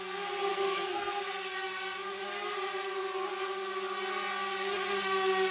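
Multirotor drone's propellers and motors whining steadily, the pitch wavering slightly, with a steady hum beneath.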